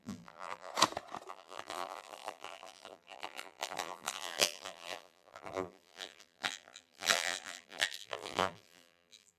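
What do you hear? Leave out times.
A small cardboard Mini GT model-car box being opened by hand: irregular crinkling, tearing and clicking of the box and its plastic inner packaging, in uneven bursts as the diecast car is worked out.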